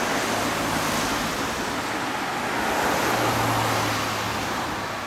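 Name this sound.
motorcycle exhaust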